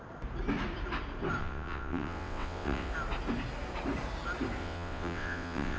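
Train moving along the rails with a rhythmic clatter of about two and a half beats a second, growing louder about half a second in, with short higher squeaks over it.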